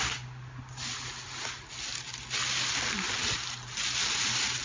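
Rustling and crinkling of plastic-packaged craft items, such as sticker sheets, being handled and sorted in irregular bursts, over a steady low hum.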